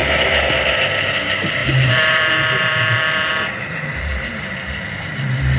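HO-scale model freight train running past close by: the diesel locomotive's electric motor and the wheels rolling on the rails. About two seconds in, a steady high tone sounds for about a second and a half and stops abruptly.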